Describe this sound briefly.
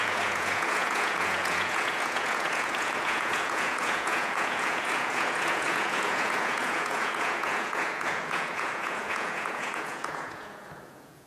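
An audience applauding, many hands clapping at a steady level.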